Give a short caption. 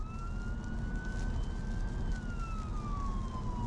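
Emergency response car's siren heard from inside the cabin.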